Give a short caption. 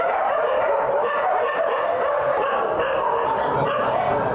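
Many dogs barking and yipping without a break.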